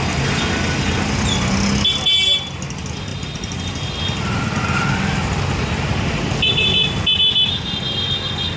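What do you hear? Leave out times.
Busy street traffic running steadily.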